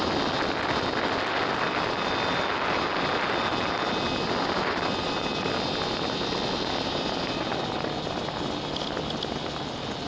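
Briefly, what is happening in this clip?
Wind rushing over a small propeller airplane's wing, fading as the plane slows on the runway, leaving the engine and propeller running steadily at low power while taxiing.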